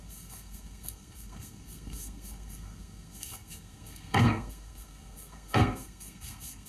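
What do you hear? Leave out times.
Large brush working oil paint into a canvas: a faint rubbing of bristles over the painted surface.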